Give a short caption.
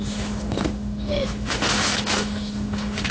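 A cat in a harness moving about on a hard floor after a thrown treat: scattered light taps and rustles.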